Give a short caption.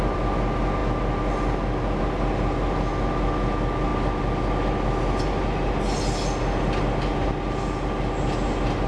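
Queensland Rail 2400-class diesel-electric locomotive standing at idle, its engine giving a steady hum with a constant whine.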